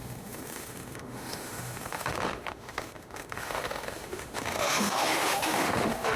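Hammer-shattered Tesla Solar Roof tile being bent by hand: its broken tempered glass crackles and crunches. Scattered crackles come at first, then a denser, louder crackling from about five seconds in as the tile is bent the other way.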